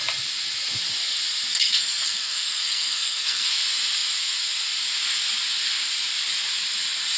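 Chopped fenugreek (methi) leaves sizzling with a steady hiss in a steel pan as they are sautéed and stirred, with two sharp clinks of the metal spatula against the pan about two seconds in.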